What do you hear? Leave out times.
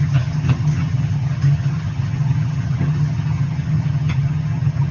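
A steady low machine hum, like a motor or fan running, with scattered clicks and scrapes of a spatula against a nonstick wok as fried garlic is stirred and scooped out.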